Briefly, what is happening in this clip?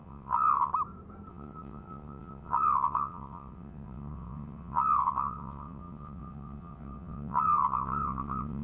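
Zebra dove (perkutut) cooing.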